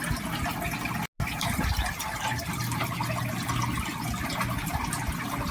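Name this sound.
background noise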